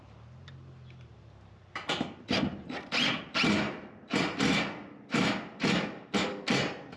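Screw gun driving a rubber-washered grip-tight screw through a ribbed steel siding panel. A string of about a dozen loud knocks and rattles from the sheet metal, two or three a second, starts about two seconds in.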